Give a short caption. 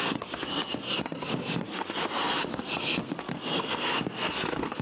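Fireworks display in full barrage: a dense, rapid run of shell bursts and crackling reports.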